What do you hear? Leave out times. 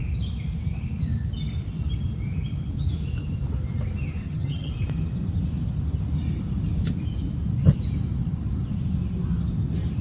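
Birds chirping and calling over a steady low outdoor rumble, with two sharp clicks.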